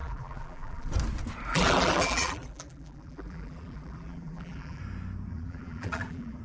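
A few sharp knocks, then a loud clattering crash about one and a half seconds in, followed by a vehicle engine running steadily.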